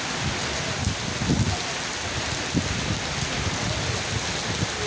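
Heavy rain pouring steadily onto a road and puddles, a dense, even hiss.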